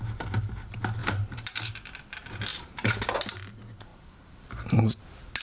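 Small precision screwdriver turning a screw out of a hard plastic toy case, with irregular light clicks and taps from the bit, the screw and the plastic shell being handled. A low steady hum runs underneath.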